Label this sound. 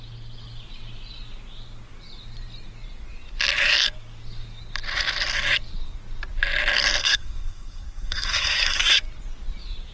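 knife scraping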